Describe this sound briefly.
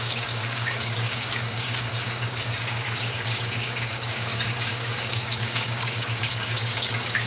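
Longganisa sausages sizzling in hot oil in a frying pan: a steady hiss with scattered small crackles and pops, over a steady low hum.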